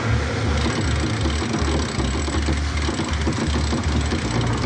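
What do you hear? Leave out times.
Strong wind buffeting the microphone in uneven low gusts over a steady rush of wind and sea.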